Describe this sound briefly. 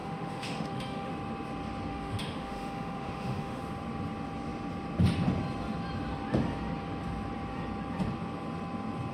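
Small plastic decoy gearbox parts being handled and fitted together by hand: scattered clicks and taps with short scraping rustles, over a steady background hum with a few held tones.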